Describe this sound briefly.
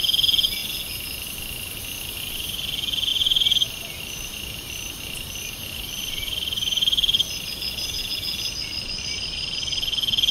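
Night insect chorus.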